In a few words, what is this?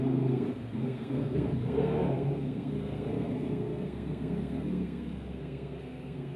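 vehicle engine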